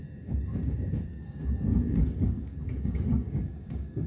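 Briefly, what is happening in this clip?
Electric passenger train heard from inside the carriage as it runs into a station.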